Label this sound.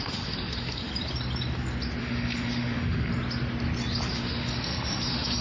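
birds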